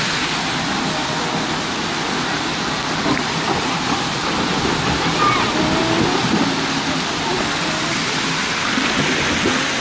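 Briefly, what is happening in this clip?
Steady rush and splash of churning pool water, with faint voices of other swimmers now and then.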